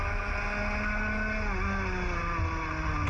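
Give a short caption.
Onboard sound of a TAG kart's two-stroke engine racing, its revs climbing on the straights and dropping into the corners several times over.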